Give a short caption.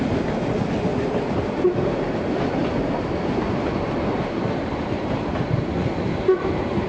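Narrow-gauge 2-10-2T steam tank locomotive working uphill as it approaches and passes.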